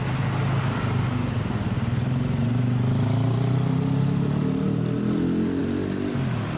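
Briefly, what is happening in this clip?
Small business jet taking off at full power, the engine note rising in pitch as it accelerates and climbs out.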